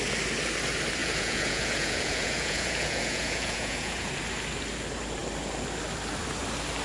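Shallow water flowing steadily over a tarpaulin liner, a continuous running-water noise that eases slightly midway.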